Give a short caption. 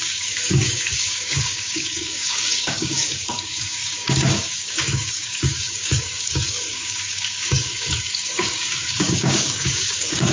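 Sliced onions sizzling in hot oil in an electric pressure cooker's inner pot, while a spoon stirs them, scraping and knocking against the pot at irregular moments.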